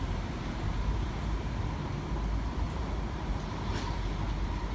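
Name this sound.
bird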